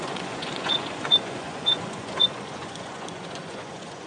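G-scale model train with three Aristo-Craft RS3 diesels rolling past on track: a steady running hum of wheels and motors with faint clicks. Four short high beeps sound in the first two and a half seconds.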